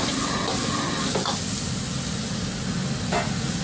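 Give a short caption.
Stir-frying long beans in a steel wok over a gas wok burner: a steady low rumble from the burner under a sizzle, with a handful of sharp clinks and scrapes of the metal ladle against the wok.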